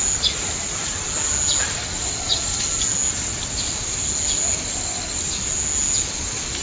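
A steady, high-pitched chorus of insects, with a few faint, short bird chirps over it.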